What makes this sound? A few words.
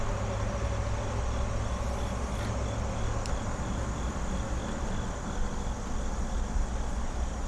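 trolling motor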